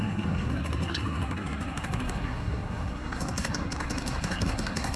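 Road traffic: a steady low rumble of passing cars and engines. A run of fine crackling clicks joins it a little past halfway.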